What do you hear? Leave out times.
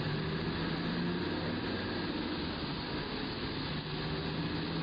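Vehicle engine running steadily under way, its pitch shifting a little now and then, over a constant rushing hiss of wet-road and wind noise. The sound dips briefly a few times.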